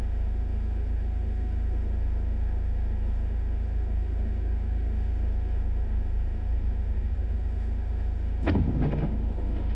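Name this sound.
car wipers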